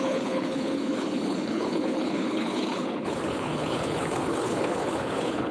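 Opicina tram running along its track: a steady rumble and rattle of wheels on rails with a faint whine. It changes abruptly about two and a half seconds in to a deeper rumble, and drops to a much quieter hiss near the end.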